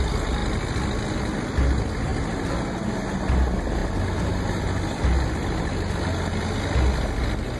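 Wooden fishing boat under way on a rough sea: a steady rush of water and engine noise, with a low thump roughly every two seconds.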